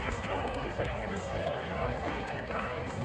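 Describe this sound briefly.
A large stadium crowd: a steady din of many voices talking and calling out, with a few nearby voices standing out from it.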